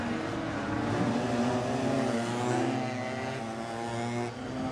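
Several air-cooled Chinese minimoto (pocket bike) two-stroke engines buzzing at high revs, overlapping at different pitches that rise and fall with the throttle as the bikes race through the corners.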